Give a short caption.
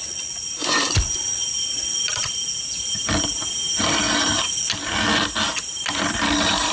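Round chainsaw file rasping across the cutters of a Stihl 070's chain as it is sharpened by hand.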